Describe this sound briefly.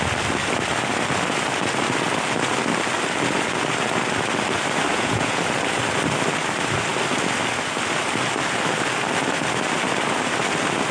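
Heavy rain falling steadily on tree leaves and the ground, with many single drops heard as small ticks through the constant hiss.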